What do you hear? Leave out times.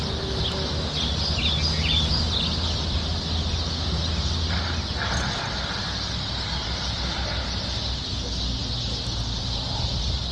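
Outdoor ambience with birds calling now and then over a steady high-pitched hiss and a low hum.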